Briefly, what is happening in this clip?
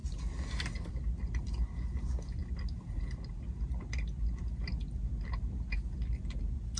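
A man chewing a mouthful of thin-crust pizza, with faint small clicks and crunches scattered through it over a steady low hum.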